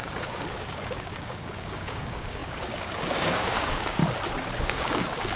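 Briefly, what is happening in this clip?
Small sea waves lapping and washing over shoreline rocks.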